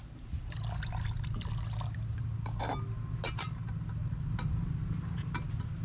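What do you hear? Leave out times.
Water sloshing in a metal camping pot.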